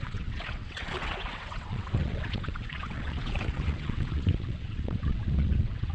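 Wind buffeting the microphone in a heavy low rumble, with choppy water slapping and splashing against a plastic kayak's hull in short irregular splashes.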